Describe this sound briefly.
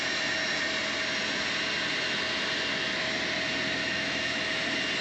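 Steady aircraft noise.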